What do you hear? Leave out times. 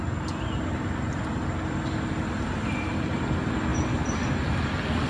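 Steady low rumble of vehicle engines running nearby, with a few faint short high chirps over it.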